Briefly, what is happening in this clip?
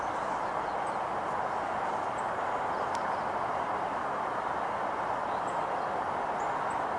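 Steady rush of background noise.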